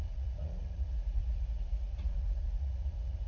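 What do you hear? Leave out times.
Off-road 4x4 driving along a rough dirt trail, heard from inside the cabin: a steady low rumble of engine, drivetrain and tyres over the ground.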